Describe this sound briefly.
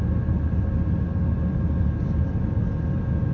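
Airbus A319's IAE V2500 turbofan engines heard from inside the cabin as the airliner climbs out after takeoff: a loud, steady low rumble with a few steady tones over it.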